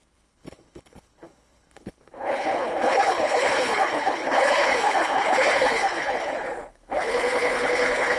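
18V cordless drill with a small bit drilling a pilot hole into a broken stud on a small strimmer engine. The drill starts about two seconds in, its pitch wavering as the bit cuts, stops briefly near seven seconds, then runs again at a steady pitch.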